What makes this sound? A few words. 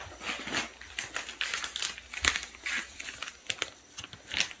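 plastic bag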